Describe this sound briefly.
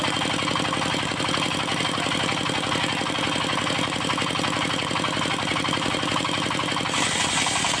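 Diesel engine driving a large circular sawmill blade, running steadily.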